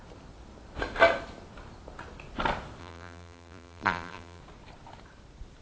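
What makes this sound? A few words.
footsteps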